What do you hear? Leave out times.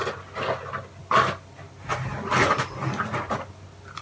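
A girl breathing hard and gasping in short, irregular bursts, a reaction to the very tangy lemon sherbet.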